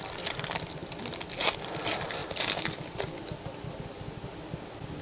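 Foil wrapper of a Panini Threads basketball card pack crinkling and crackling as it is torn open by hand, loudest about one and a half and two and a half seconds in, then dying down to a faint rustle as the cards are handled.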